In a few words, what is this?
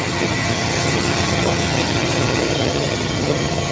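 machinery hum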